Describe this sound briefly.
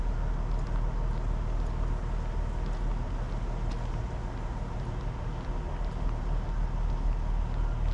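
A motor vehicle engine running steadily.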